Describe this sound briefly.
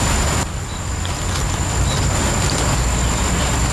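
Outdoor woodland ambience: a steady high-pitched insect drone over a low background rumble.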